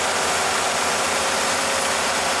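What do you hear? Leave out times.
Dry batch concrete plant machinery running: a loud, steady industrial drone with a few held tones.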